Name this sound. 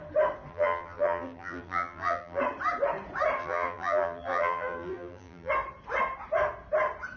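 dog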